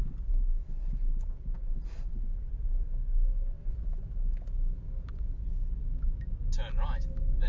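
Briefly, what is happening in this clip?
Low rumble of road and engine noise inside a 2013 Kia Soul's cabin while driving.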